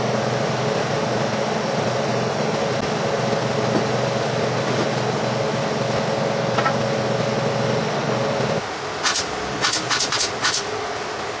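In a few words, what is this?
nail gun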